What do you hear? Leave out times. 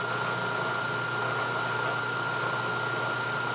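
Vertical milling machine running with its spindle turning: a steady motor and drive hum with a constant high whine.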